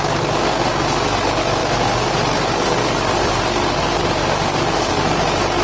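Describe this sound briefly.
Paver block making machinery running with a loud, steady drone and hum.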